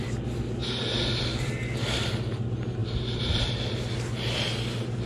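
Steady low hum of the bass boat's motor, with short hissing bursts about once a second on top.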